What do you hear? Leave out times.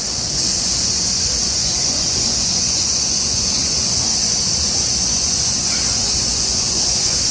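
A chorus of cicadas singing: one steady, high-pitched drone.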